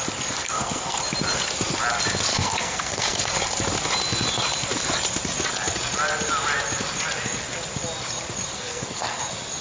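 A horse's hoofbeats on grass turf as it passes at speed. They grow louder as it comes closest, loudest about two and a half to three and a half seconds in, then fade as it moves away.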